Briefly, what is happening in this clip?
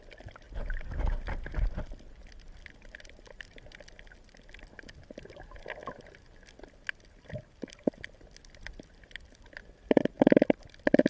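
Seawater sloshing and gurgling close by in irregular splashes.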